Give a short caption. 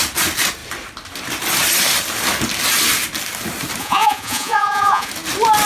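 Gift-wrapping paper being torn and crumpled by hand in a series of rustling rips.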